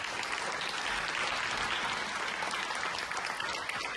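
Audience applauding steadily in a theatre hall at the end of a poetry reading, a dense spread of many hands clapping.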